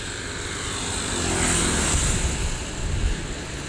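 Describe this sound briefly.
Road traffic passing close by on a highway: motorcycles and trucks go by one after another, each swelling and fading away.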